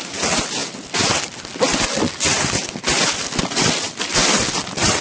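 Footsteps crunching through dry grass and fallen leaves at a steady walking pace, a little under two steps a second.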